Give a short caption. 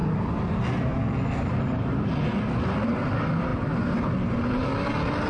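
The engines of a pack of old saloon banger-racing cars running together, a steady mixed drone that rises and falls as individual cars rev.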